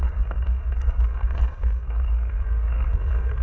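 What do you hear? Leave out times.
Ride noise from a Giant Trance 27.5 mountain bike on a dirt farm track: a loud, steady low rumble from wind and vibration on a handlebar-mounted camera, with tyre noise and scattered small clicks and rattles from the bike.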